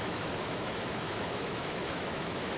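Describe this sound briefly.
Floodwater rushing across flat rock and pouring over a ledge in a small waterfall, the creek swollen and muddy after heavy rain. A loud, steady rush of water that never lets up.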